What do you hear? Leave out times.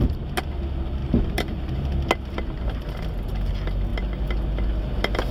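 Suzuki Vitara 4x4 crawling over rutted mud, heard from inside the cab: a steady low engine rumble that rises and falls with the throttle, with frequent irregular knocks and rattles from the vehicle being jolted.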